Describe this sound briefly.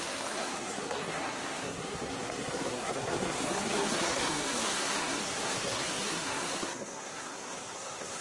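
Whitewater rapids rushing and splashing around a kayak's bow, with wind noise on the microphone.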